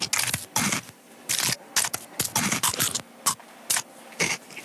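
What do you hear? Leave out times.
Kit Kat chocolate-covered wafer bars being snapped and bitten.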